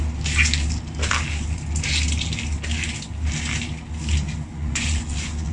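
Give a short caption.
Rubber lug soles of leather loafers treading on french fries on a tile floor, crushing and squishing them in irregular soft crunches, over a steady low hum.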